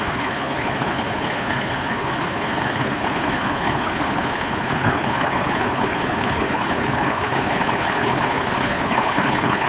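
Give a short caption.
Heavy truck diesel engine running steadily.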